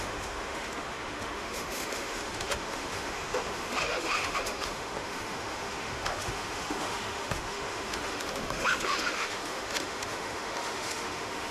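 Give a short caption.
Water rushing through river rapids, with a steady low hum underneath. Short splashes and clicks come now and then as a surface lure is worked across the current.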